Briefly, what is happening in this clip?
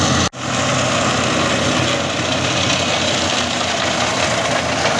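John Deere tractor engine running under load, driving a rear-mounted PTO flail shredder that chews up olive prunings into mulch.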